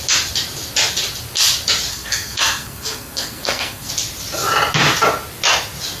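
Scissors snipping construction paper: faint, short, irregular snips about two a second while a small paper shape is cut out.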